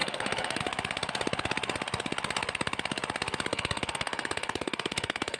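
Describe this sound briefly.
VST Shakti 130 DI power tiller's single-cylinder diesel engine running under load, a rapid, even chugging, as the tiller is driven on cage wheels through a flooded paddy field.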